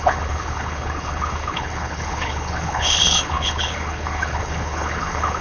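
Steady high-pitched drone of insects in swamp forest. A few faint clicks and a short chirp come about three seconds in.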